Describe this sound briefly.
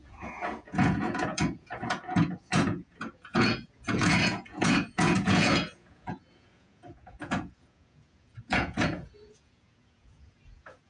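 A metal wall light fixture being handled and pushed onto its electrical box and mounting bracket.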